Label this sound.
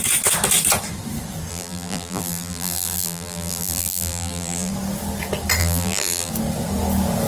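metal parts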